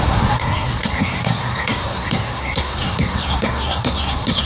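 Hand hammer striking the top of a stake to drive it into the soil, making a hole for a tensiometer. The blows fall at a steady pace of about two a second, starting just after the beginning.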